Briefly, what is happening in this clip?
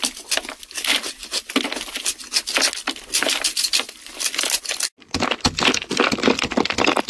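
Hand digging tools striking hard clay soil over and over in quick, steady blows, loosening and chipping the earth, with the character of the blows changing abruptly a few times.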